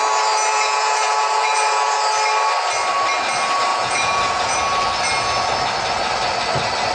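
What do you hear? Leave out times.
Model diesel locomotive sound from a small speaker: a steady engine note, with a multi-chime air horn sounding two long blasts, a short one and a long one, the grade-crossing signal.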